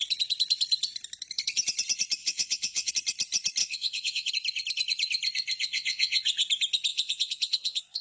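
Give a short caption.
Fischer's lovebird ngekek.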